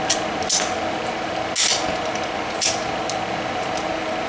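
Short hard clicks and knocks of 3D-printed plastic printer parts being handled and fitted together, about five separate clicks, the loudest just under two seconds in.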